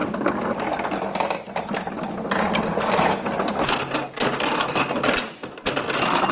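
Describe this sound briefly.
Gearing of an antique hand-powered wooden-tub washing machine clattering as its lever is worked back and forth: a repeating mechanical clatter of meshing gears with ratchet-like clicks.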